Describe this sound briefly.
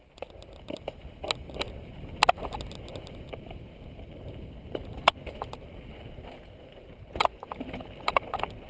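Mountain bike rolling down a rocky dirt singletrack: a low rumble of tyres over the ground, broken by many sharp clacks and knocks as the bike jolts over rocks.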